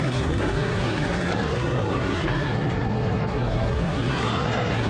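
Steady noise of road traffic going by, heavy at the low end.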